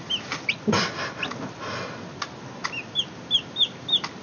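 Day-old Brahma chicks peeping: short, high cheeps, scattered at first, then a quick run of about five near the end. A few faint clicks and a brief rustle come in between.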